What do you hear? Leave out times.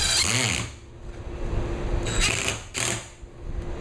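Cordless power drill driving 1-inch screws through a 1x3 board into thin plywood, in three short bursts.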